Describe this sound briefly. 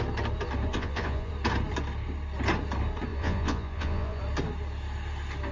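JCB 3DX backhoe loader's diesel engine running steadily as the backhoe bucket loads cow dung into a tractor trailer, with frequent sharp knocks and clatter from the bucket and the dumped dung.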